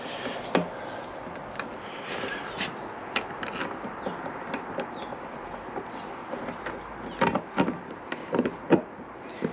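Light clicks and knocks of a motorcycle mirror and its mounting bolts being handled against the fairing as the bolts are threaded in by hand, with a quick cluster of knocks near the end.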